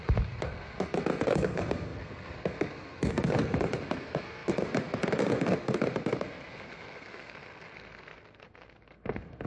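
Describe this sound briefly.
Aerial fireworks display.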